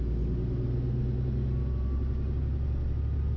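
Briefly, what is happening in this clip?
Semi-truck diesel engine droning steadily, heard inside the cab while driving.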